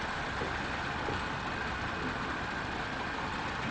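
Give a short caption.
Pickup truck engine running at low speed while it backs a boat trailer down a concrete ramp into the water.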